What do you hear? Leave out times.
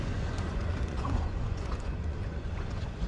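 A steady low rumble that holds an even level throughout.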